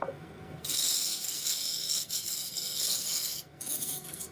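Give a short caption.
Wood lathe turning.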